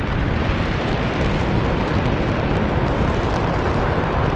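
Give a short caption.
RS-25 liquid-hydrogen/liquid-oxygen rocket engine in a static test firing.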